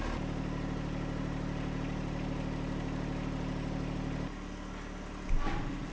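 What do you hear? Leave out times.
Electric motor of a hydraulic pump unit running steadily under load as the lift frame is raised. It starts and stops abruptly, its tone steps a few times, and a few clunks sound along the way.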